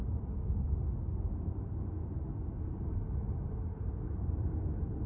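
Steady road and engine rumble heard inside a car cabin while driving at highway speed, dropping off abruptly near the end.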